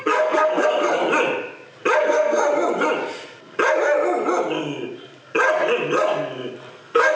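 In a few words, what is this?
dog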